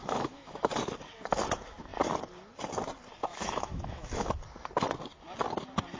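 Footsteps of hikers walking on glacier ice, a steady crunching step about every two-thirds of a second.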